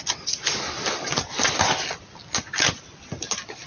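Plastic card-sleeve pages in a ring binder being turned: a soft rustle of the plastic, then a few sharp clicks and ticks as the page settles.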